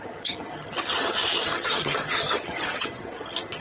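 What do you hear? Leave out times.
A person eating rice and fried fish by hand from a banana leaf: chewing and wet mouth clicks, with fingers rubbing and scraping through the food on the leaf.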